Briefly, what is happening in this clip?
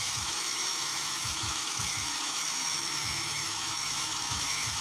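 Hand-held electric angle grinder with a sanding disc running steadily against the worn rocker arm faces of a Nissan TD27 diesel, grinding them smooth to restore correct valve clearance. A high-pitched grinding noise holds even throughout.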